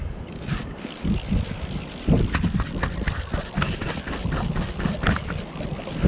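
Wind buffeting the microphone in irregular gusts, with many short clicks and knocks starting about two seconds in.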